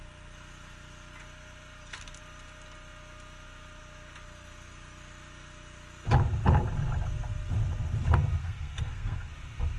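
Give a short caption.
Honda GX690 V-twin engine running steadily on a homemade hydraulic log splitter.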